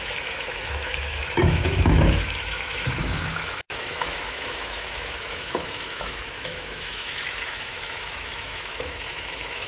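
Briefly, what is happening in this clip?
Fish, onions and peppers sizzling in hot red palm oil in a pot, a steady frying hiss that starts suddenly as the food goes in and slowly eases off. A few sharp knocks against the pot.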